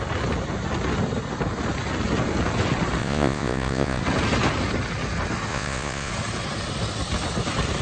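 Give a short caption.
White 4-270 four-wheel-drive tractor's diesel engine running steadily under load while pulling a strip-till bar.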